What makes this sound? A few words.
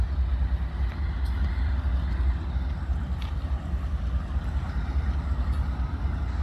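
diesel locomotive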